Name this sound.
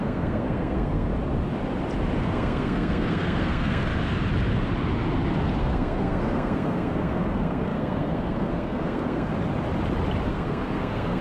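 surf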